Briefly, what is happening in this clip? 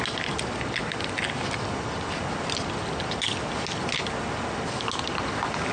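Young raccoons chewing and rummaging in spilled garbage: scattered small crunches and clicks.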